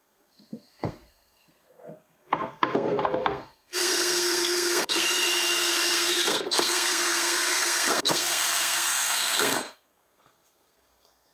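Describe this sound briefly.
Router spinning down, its pitch falling as it fades out.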